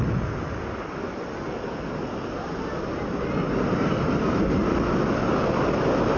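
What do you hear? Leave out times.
Steady noise of a skydiving jump plane's engine and the wind rushing through its open cabin door.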